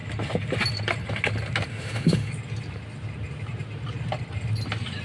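Cats play-fighting in and around a cardboard box: scattered scratches, scrapes and knocks of paws on the cardboard, busier in the first half, over a steady low hum.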